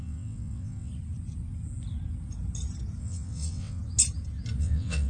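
Scattered metallic clinks and clicks of a lineman's pliers and line hardware on a power pole, with one sharp click just before four seconds in, over a steady low rumble.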